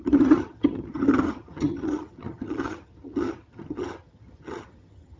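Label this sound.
chewing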